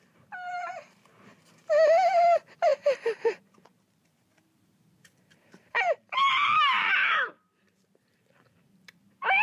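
A girl imitating a cat, making drawn-out meows and whining cries in several separate bouts. The last bout is the loudest.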